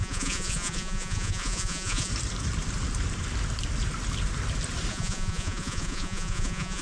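Melting ice dripping and trickling: many scattered small drips and ticks over a steady low rush of water.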